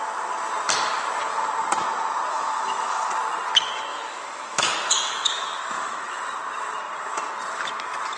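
Volleyball being served and played in a rally in a large sports hall: a series of sharp slaps of hands and forearms on the ball, several clustered around the middle, over a steady hall background.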